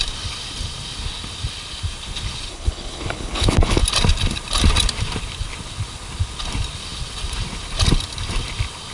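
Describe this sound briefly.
Mountain bike rattling and clattering over a rough dirt trail at speed, with a steady low rumble.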